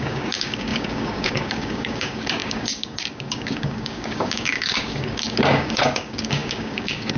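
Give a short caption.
Plastic wrapping of an LOL Surprise ball crinkling and tearing as it is peeled off by hand: irregular sharp crackles.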